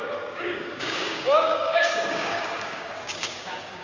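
A person's voice: a long shouted cry that rises and is then held for most of a second, starting about one and a half seconds in, with a few short knocks near the end.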